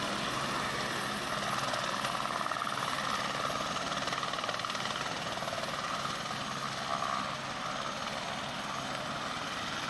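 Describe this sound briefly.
Eurocopter AS350 B2 Esquilo helicopter hovering low and settling toward touchdown, its Turbomeca Arriel turbine and main rotor running steadily.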